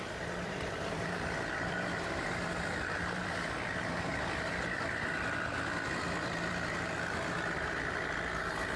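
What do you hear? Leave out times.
Twin outboard motors on a center-console boat running at low speed close by.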